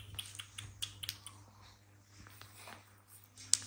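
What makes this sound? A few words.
clicks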